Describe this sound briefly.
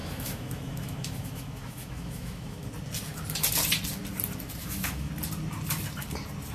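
A German shepherd and a Labradoodle play-fighting.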